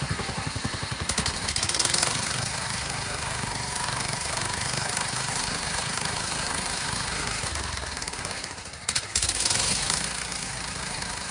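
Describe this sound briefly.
Scotts by Murray 1542 lawn tractor's engine running.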